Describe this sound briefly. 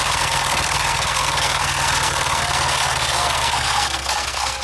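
Ford F-150 engine with limestone in its oil, running loud and steady while being run to destruction.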